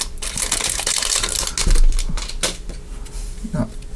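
Foil trading-card pack wrapper crinkling as it is handled and the cards are pulled out: a run of small crackles, busiest in the first two seconds and then thinning out.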